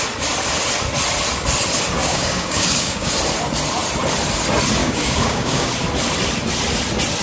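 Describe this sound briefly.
Vintage steam tram locomotive pulling away with a passenger car.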